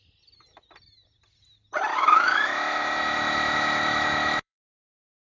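DeWalt 20V cordless tire inflator's compressor motor starting about one and a half seconds in, its pitch sweeping up quickly and then running steadily as it pumps air into a lawn tractor tire, which is set to fill to 12 psi. The sound stops abruptly about a second before the end.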